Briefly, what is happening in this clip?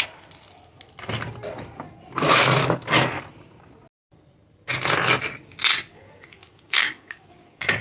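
Plastic toy kitchen pieces and toy fruit being handled on a table: a quick run of scraping rustles, two longer noisy scrapes.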